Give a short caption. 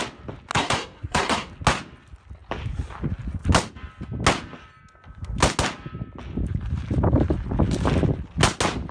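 Semi-automatic rifle fire: about fifteen sharp shots, in quick pairs and short strings with brief pauses between them.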